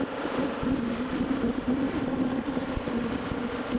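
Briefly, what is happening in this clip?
Swarm of honey bees from an opened, populous hive buzzing in a loud, steady hum, with a few light knocks of wooden frames being worked with a hive tool.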